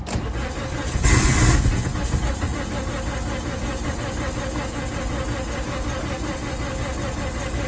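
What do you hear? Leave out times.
Starter cranking a Toyota Corolla engine with its fuel injectors unplugged, turning it over steadily without firing, to clear gasoline from flooded cylinders. The engine has low compression in all four cylinders from a failed head gasket.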